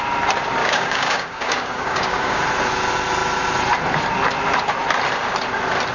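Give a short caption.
Truck-mounted core drilling rig running while drilling, its engine and drill drive making a loud, steady mechanical din with a few wavering whining tones. A few sharp knocks and clanks from the rig.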